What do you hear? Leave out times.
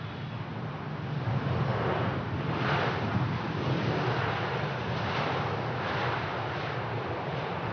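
Jet airliner engines, a broad rushing noise with a faint high whine.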